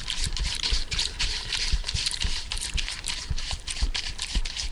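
Crunchy granola being eaten: a dense crackle of crunches with soft low thumps every fraction of a second.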